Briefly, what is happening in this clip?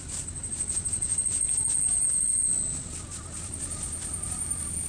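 Insects buzzing in a high, steady drone.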